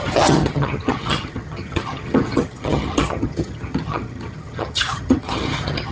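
Close-up eating sounds: a man chewing with soft, irregular mouth smacks and clicks, about one a second, as he eats rice and octopus with his fingers.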